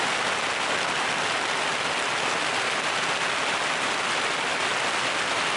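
Steady rain falling on a cornfield and coconut palm leaves, an even hiss that holds at the same level throughout.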